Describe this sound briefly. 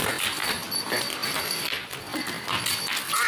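Irregular sharp taps and scuffs of a dog's claws and people's sandals on a concrete floor during a chase.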